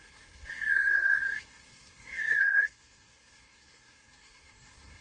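A person whistling two notes to call a dog: a longer note of about a second, then a shorter one, each a single clear tone that dips slightly in pitch.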